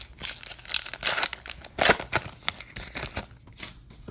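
Plastic wrapper of a 2019 Topps Allen & Ginter baseball card pack being torn open and crinkled by hand, a dense run of crackly tearing and rustling that thins out after about three and a half seconds as the cards come out.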